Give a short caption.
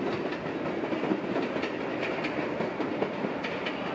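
KiHa 85 series diesel multiple unit pulling out of the station.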